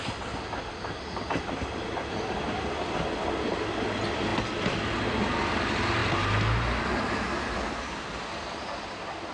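KiHa 40 diesel railcar passing close by: the engine's rumble and the clicking of its wheels over the rail joints grow louder, peak about six and a half seconds in as it goes past, then fade away.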